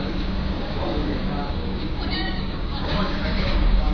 Beigan Township, Lienchiang County - In the bus station
In the bus station, Many tourists
馬祖列島 (Lienchiang), 福建省 (Fujian), Mainland - Taiwan Border